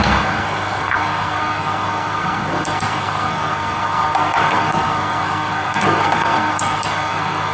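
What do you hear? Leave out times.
Scattered clicks of a computer keyboard and mouse.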